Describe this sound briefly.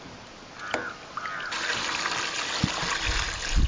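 Water pouring and splashing over raw chicken pieces in a steel bowl as they are rinsed by hand, in two long stretches, with knocks and clatter of hands and food against the steel between them.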